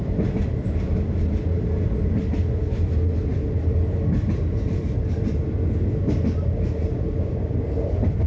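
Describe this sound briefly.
Passenger train running along the track, heard from an open carriage window: a steady low rumble with irregular clicks of the wheels on the rails.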